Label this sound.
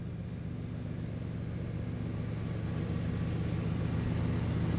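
lawn mower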